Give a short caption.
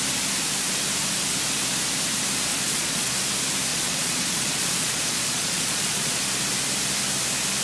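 Cabin noise of a single-engine light aircraft on approach: a steady rush of engine, propeller and airflow, with a low engine drone underneath.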